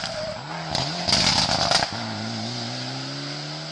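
Mitsubishi Lancer Evo X rally car's turbocharged four-cylinder engine revving through a corner. About a second in the revs dip and climb, then a loud burst of rough noise comes in. After it the engine pulls away with a steady, slowly rising pitch.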